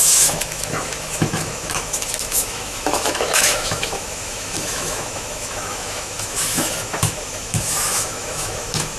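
Paper and card being handled on a wooden table: light clicks and brief rustles as a card page is moved and pressed flat by hand, with a soft sliding, rubbing sound a few seconds before the end.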